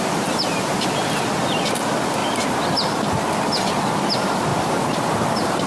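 Small bird chirping: a string of short, high, falling chirps, irregularly spaced, over a faint steady outdoor background.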